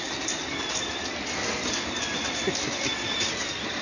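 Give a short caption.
John Deere battery-powered ride-on toy tractor driving across concrete: its electric motor and gears whine steadily, with the rattle of its hard plastic wheels.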